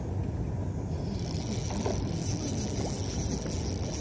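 Small spinning reel being wound to retrieve a lure: a faint, steady mechanical whir that starts about one and a half seconds in.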